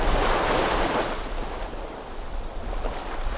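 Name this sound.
ocean waves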